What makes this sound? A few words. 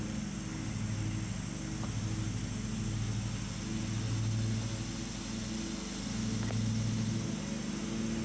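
engine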